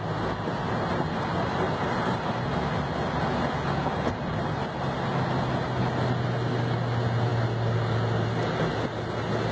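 Steady road and wind noise of a car driving at speed alongside the train, with a low hum underneath.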